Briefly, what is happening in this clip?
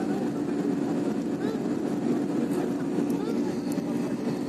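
Jet airliner cabin noise during the climb after takeoff: the steady, loud drone of the turbofan engines and airflow heard from a window seat, with faint passenger voices underneath.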